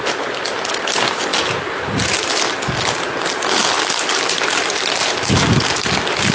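Plastic jewellery pouches crinkling and rustling as they are handled and searched through, getting busier and louder about two seconds in.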